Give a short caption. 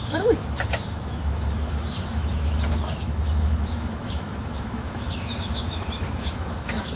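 Outdoor ambience of small birds chirping on and off over a low steady hum.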